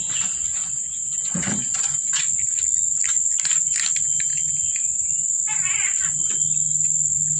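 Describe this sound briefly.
Insects shrilling steadily outdoors, a constant high-pitched drone with a rapid pulsing chirp above it, over scattered short clicks and taps.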